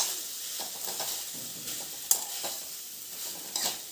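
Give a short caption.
Metal ladle stirring and tossing fried rice and vegetables in a metal kadai on a gas stove.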